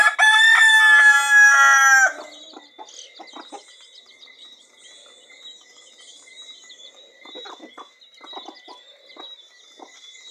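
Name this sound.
rooster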